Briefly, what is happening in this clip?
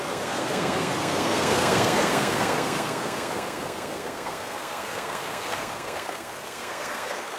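Sea waves washing in.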